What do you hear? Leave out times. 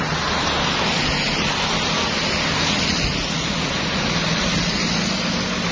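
Steady hiss of rain with traffic passing on a wet road.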